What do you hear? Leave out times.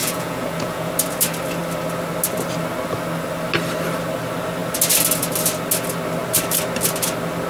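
Chef's knife chopping spring onions on a wooden cutting board.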